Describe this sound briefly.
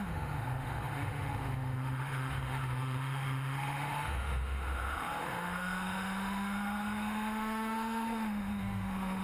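TKM Extreme kart's 115cc two-stroke engine at racing speed.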